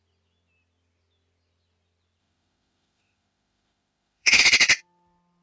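Eurasian magpie giving one loud, harsh rattling chatter lasting about half a second, a little past halfway through. The rest is near quiet, with faint high chirps from small birds.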